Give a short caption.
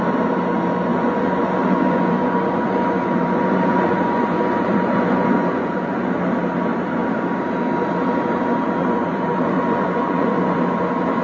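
Steady electrical hum with a thin, steady high tone above it, from a HIPOTRONICS 100HVT-DI AC hipot test set energized at high voltage as it ramps toward its 36 kV test voltage on a vacuum breaker.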